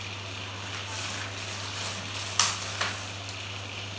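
Steady low hum with hiss, broken by a few short clicks, the loudest a little past halfway, another a moment later.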